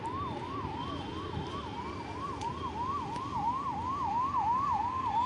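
A siren wailing in a fast, regular rising-and-falling yelp, about three cycles a second, growing louder in the second half.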